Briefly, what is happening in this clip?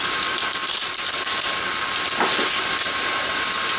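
Scissors snipping through marker-coloured aluminium foil, cutting it into small pieces.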